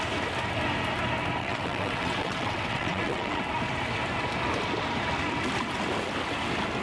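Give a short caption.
Tracked ROV driving into shallow sea water: a steady motor whine from its drive and tracks over the wash of small waves and wind.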